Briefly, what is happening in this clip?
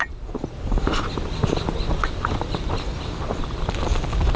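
Footsteps in fresh snow from a person and two leashed dogs walking.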